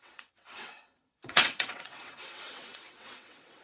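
A sudden sharp knock on wood about one and a half seconds in, then steady rustling of a quilted sleeping bag's fabric and an inflatable sleeping mat as a person lying on them shifts.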